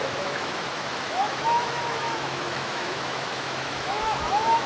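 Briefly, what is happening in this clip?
Steady rushing outdoor background noise.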